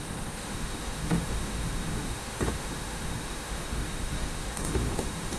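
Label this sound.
computer mouse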